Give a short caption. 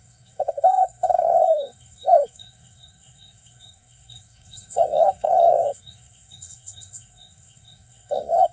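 Spotted dove cooing.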